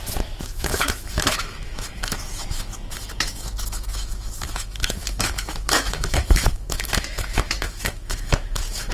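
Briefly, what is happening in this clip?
A deck of oracle cards being shuffled by hand.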